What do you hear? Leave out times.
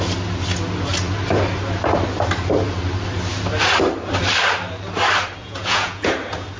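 Scraping strokes on a wooden chopping board: a hand scaler scraping scales off a whole Indian salmon.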